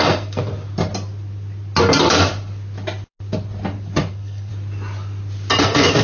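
Dishes and cutlery clattering as they are handled and set down, in three bursts of clinks, the loudest about one and a half seconds in and near the end.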